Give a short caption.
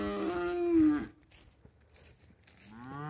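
Cattle mooing: two long calls.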